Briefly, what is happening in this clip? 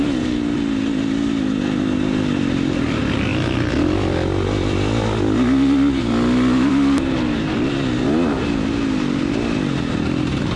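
Several dirt bike engines revving up and down at once, their notes rising and falling over one another without a break.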